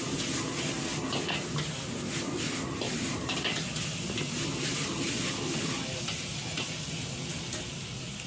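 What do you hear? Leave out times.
Metal wok ladle scraping and clanking against a wok as noodles stir-fry with a steady sizzle, over the continuous rush of a gas wok burner.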